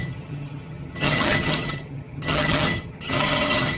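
Brother Exedra single-needle lockstitch industrial sewing machine stitching in three short runs, stopping briefly between them, starting about a second in.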